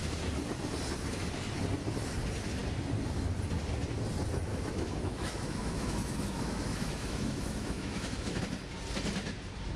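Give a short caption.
Loud, steady rumble of double-stack container cars of a BNSF intermodal freight train rolling past, with wheels clacking over the rail joints throughout.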